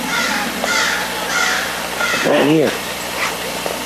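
A crow cawing three times in quick succession. Just past the middle comes a short, louder call from a person's voice.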